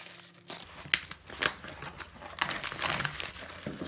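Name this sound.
packaging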